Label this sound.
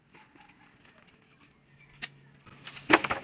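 bamboo poles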